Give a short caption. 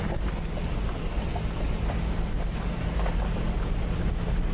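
Off-road 4x4 driving on a rough dirt road, heard from inside the cab: a steady low engine drone with road rumble.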